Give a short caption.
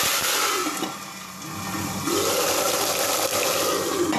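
Water poured into hot ghee and whole spices in a pressure cooker flashes to steam.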